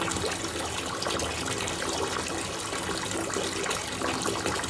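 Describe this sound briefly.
Mother of Pearl bath bomb fizzing as it dissolves in bathwater: a steady crackling hiss of bubbles.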